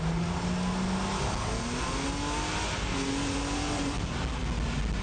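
Car engine heard from inside the cabin, revving under acceleration with steady road and tyre noise. Its pitch climbs, falls about one and a half seconds in, then climbs again and falls near four seconds in.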